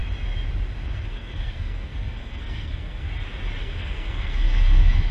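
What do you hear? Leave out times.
Double-stack container cars of a freight train rolling past: a steady rumble of steel wheels on rail.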